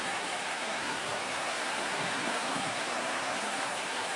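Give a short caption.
Ocean surf breaking and washing in a steady roar of white noise, with gusts of wind rumbling on the microphone.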